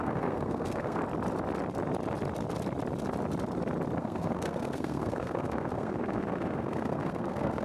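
Runners of a steering sled sliding down a packed-snow road: a loud, steady hiss, with wind buffeting the microphone.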